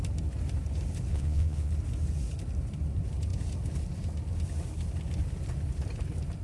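Car driving on a packed-snow, icy road, heard from inside the cabin: a steady low engine and tyre rumble with faint scattered clicks.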